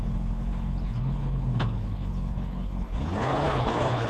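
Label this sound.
rally car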